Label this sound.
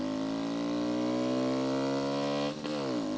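motorcycle engine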